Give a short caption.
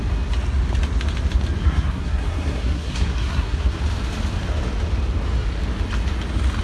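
Freight train of boxcars and covered hoppers rolling past: a steady rumble of wheels on rail with a few faint high squeals and clanks, growing slightly louder.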